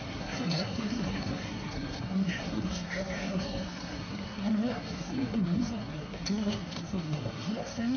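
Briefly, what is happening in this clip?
People talking over the steady low hum of a van's engine running, heard from inside the cab.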